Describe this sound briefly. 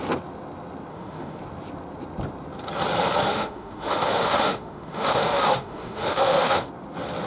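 Small clicks and knocks of a die-cast metal and plastic toy robot figure being handled and fitted onto its plastic display base.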